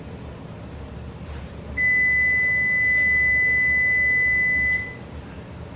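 Electric wall oven's timer alarm: one steady high-pitched beep about three seconds long, signalling that the bake time is up. After a second's pause a shorter beep follows as the oven's control panel is pressed.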